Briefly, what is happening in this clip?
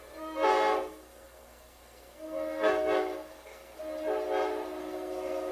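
Amtrak F40PH diesel locomotive running steadily as the train moves past.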